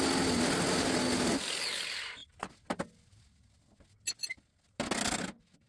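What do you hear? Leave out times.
Angle grinder spinning a five-inch disc against the sheet-steel fender, run in bursts to work down stretched high spots.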